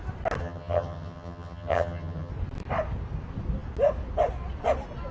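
A dog barking in short, sharp barks, about eight of them roughly a second apart, coming closer together near the end, over a steady low outdoor rumble.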